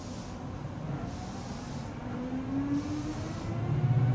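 Seibu 4000 series resistance-controlled electric train pulling away, heard from inside the car: the traction motor and gear whine rises slowly in pitch as the train picks up speed. A louder steady low hum comes in near the end.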